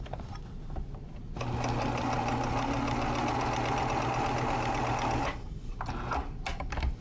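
Pfaff 1222E sewing machine running at a steady speed for about four seconds, sewing a blind hem stitch: a motor hum under a fast, even rhythm of needle strokes, starting after a short pause and then stopping. A few sharp clicks follow near the end.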